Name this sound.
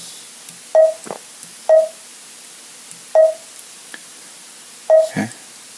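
GPS beep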